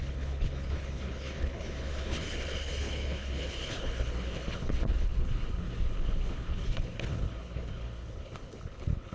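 Wind and water splashing around a small boat over the steady low hum of a running motor, which drops away near the end. The splashing is loudest in the middle, with a couple of sharp knocks about four and a half and six and a half seconds in.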